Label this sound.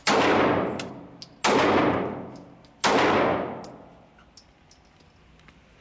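pistol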